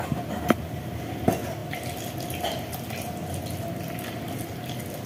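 Milk pouring from a steel pot onto torn roti in a steel bowl: a faint trickle and drip, with three light clicks in the first second and a half.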